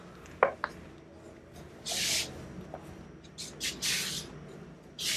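Short hissing strokes on a whiteboard: four swipes, the longest about one and a half seconds in and about three and a half seconds in.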